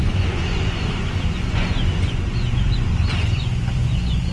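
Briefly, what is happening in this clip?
Chickens clucking.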